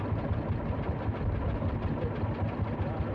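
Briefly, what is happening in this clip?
A blowlamp burning with a steady roar, with voices and an engine running in the background.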